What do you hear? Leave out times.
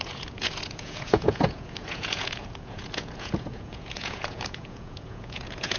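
A sheet of double-sided fusible interfacing rustles and crinkles as it is handled, with a few sharper crackles.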